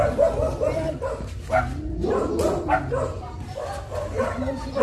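A dog barking and yipping repeatedly in short calls.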